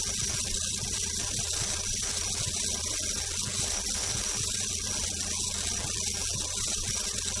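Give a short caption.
Steady low electrical hum with a constant hiss, the background noise of a sewer inspection camera's recording unit, with no distinct events.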